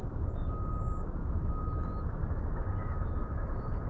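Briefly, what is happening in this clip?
Outdoor ambience: a steady low rumble with faint bird chirps.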